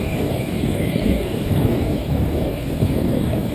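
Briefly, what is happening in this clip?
Wind rushing over a bicycle's handlebar-mounted microphone while riding beside car traffic.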